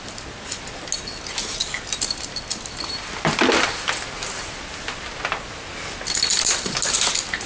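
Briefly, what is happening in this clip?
Two small Chihuahua-mix dogs play-wrestling, their collar tags jingling in light clinking bursts.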